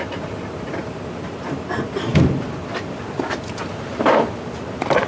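A few scattered clicks and knocks of tools being picked up and handled, the loudest about four seconds in.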